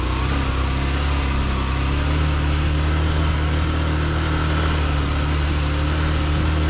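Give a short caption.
Motorcycle engine running steadily while riding.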